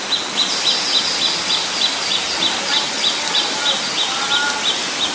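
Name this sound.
chirping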